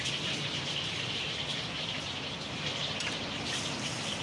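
Steady background din of a street-side food stall: a low hum under a constant hiss, with one light click about three seconds in.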